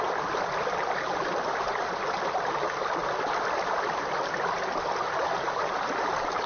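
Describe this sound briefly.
Flowing river water: a steady, even rush with no change in level.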